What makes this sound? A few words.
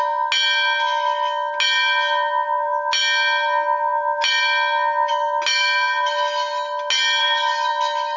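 temple bell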